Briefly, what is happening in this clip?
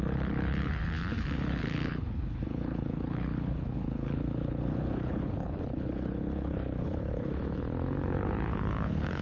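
Motocross bike engine running hard, its revs rising and falling as it is ridden around a dirt track, heard close up from on board the bike.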